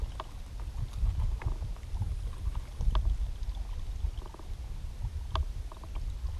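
Wind buffeting the microphone as a low, uneven rumble, with scattered light clicks and ticks over it.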